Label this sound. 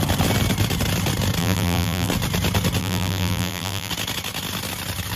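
dragster engine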